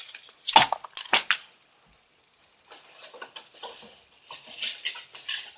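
Handling of a question jar and its paper slips: a sharp knock about half a second in, a few lighter clicks just after, then faint rustling.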